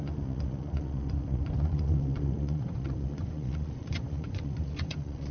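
Car cabin noise while driving: a steady low rumble of engine and tyres, with a few scattered sharp clicks.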